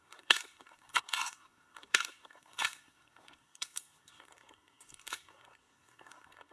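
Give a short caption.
Husk layers being torn and snapped off a fresh bamboo shoot by hand.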